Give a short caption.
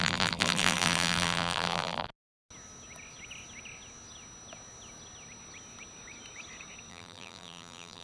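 Homebuilt wooden roller coaster car clattering and rattling along its wooden track, a dense rattle that swells and fades.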